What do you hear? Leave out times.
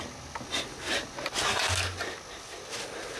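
A run of loud knocks and bangs from a wooden cupboard door and things being handled.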